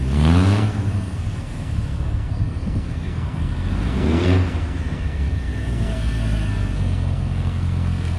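Yamaha XJR1200's air-cooled inline-four engine running through a tight slalom, blipped up in short rising revs about half a second in and again about four and a half seconds in, and pulling steadily at low revs in between.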